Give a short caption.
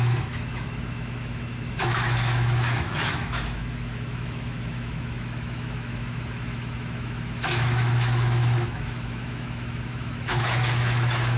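Genie garage door opener's motor running in short starts and stops: a steady low hum.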